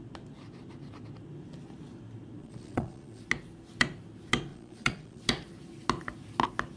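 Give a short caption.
A plastic spoon stirs grainy psyllium husk into wet red jelly liquid in a glass bowl.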